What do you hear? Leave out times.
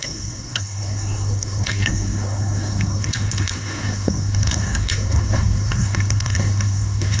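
Small sharp clicks and taps of a die-cast metal toy car being handled, its plastic and metal parts knocking under the fingers.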